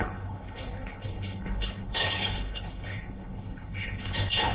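A raw crab's legs being twisted off by hand over a stainless-steel sink: a few sharp cracks and clatters of shell and knocks against the metal sink, the loudest about two seconds in, over a low steady hum.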